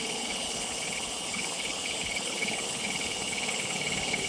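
Makita 18V cordless drill running steadily with a high whine, its bit drilling a screw hole through the metal base plate of a satellite dish mount, to be tapped for a 10-24 screw.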